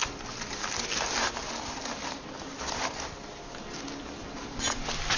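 Dry birch bark crinkling and crackling as it is pushed into a shorts pocket, in scattered short crackles. About four and a half seconds in, footsteps on a leaf-strewn dirt trail begin, louder, with a low rumble on the microphone.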